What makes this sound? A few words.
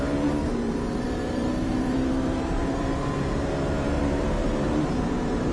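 race car engine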